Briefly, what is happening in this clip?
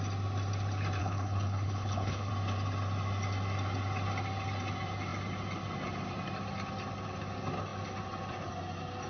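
Case IH Magnum 7240 Pro tractor's six-cylinder diesel engine running steadily under load as it pulls a seed drill.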